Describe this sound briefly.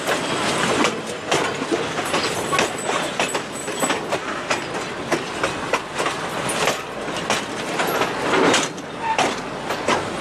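Passenger coaches rolling slowly past on jointed track.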